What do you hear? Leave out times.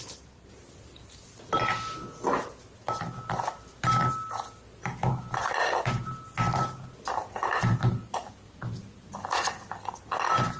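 Baked date-filled biscuits being handled and set into a glass bowl and onto a china plate: a run of light, irregular knocks and clinks against glass and china.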